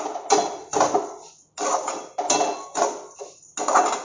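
A spatula scraping and stirring semolina and sugar around a steel kadhai, in repeated scraping strokes about two a second, as the semolina is roasted with the sugar.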